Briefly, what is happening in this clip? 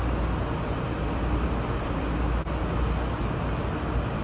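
Steady low rumbling background noise, with a handful of sharp metal clicks from a hydrant wrench, extended with unistrut, working in the valve of a Smith ground hydrant.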